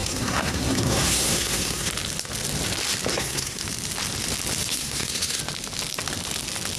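Open wood fire crackling and hissing, with irregular small pops, while animal hides are singed in the flames to burn off their hair.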